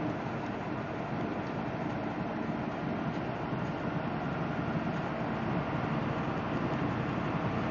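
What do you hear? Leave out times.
Steady in-cab drone of a semi truck cruising at highway speed: the diesel engine's low hum mixed with tyre and wind noise.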